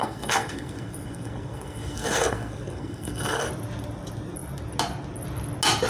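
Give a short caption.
A metal spoon stirring fried rice in a large metal pot, clinking and scraping against the pot's side and bottom in irregular strokes.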